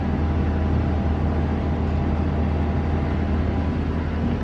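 Steady street traffic noise: a continuous low rumble with an even hiss over it.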